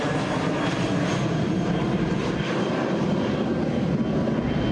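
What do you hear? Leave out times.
Twin-turbofan business jet taking off.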